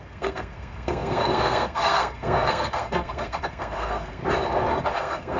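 A large coin scraping the scratch-off coating from a lottery scratch ticket: a dry rasping in repeated strokes, starting about a second in.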